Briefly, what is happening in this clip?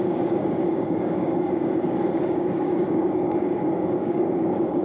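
Steady cabin noise inside a Boeing 737-800 airliner in flight: engine and airflow noise, even and unbroken.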